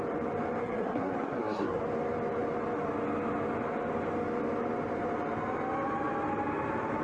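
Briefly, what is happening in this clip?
Case 1150M crawler dozer running as it pushes dirt, heard from the cab.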